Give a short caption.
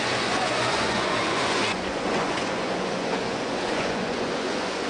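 Rushing, churning water from boat wakes and choppy waves, with wind on the microphone.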